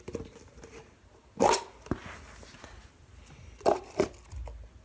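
Handling knocks and light rustling: one sharp knock about one and a half seconds in, a softer one just after, and two more knocks near the end.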